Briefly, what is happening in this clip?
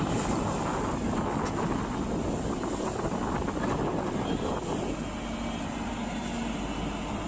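SANY SY140C crawler excavator running, its diesel engine holding a steady note while its steel tracks clank and clatter as it moves through shallow water.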